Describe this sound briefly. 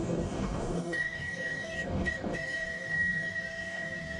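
Manx Electric Railway tramcar running along the track with a steady hum from its motors and gearing.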